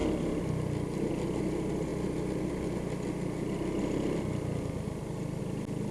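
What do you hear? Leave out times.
Motor scooter engine running at low riding speed, a steady hum that shifts a little in pitch as the throttle changes.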